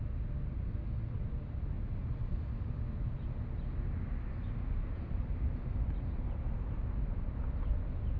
The square outside the station area, The town's environmental sounds, Train traveling through, Binaural recordings, Zoom H4n+ Soundman OKM II